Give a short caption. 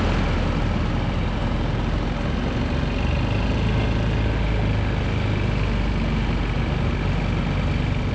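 An engine running steadily under way, a constant low drone with a rushing noise over it.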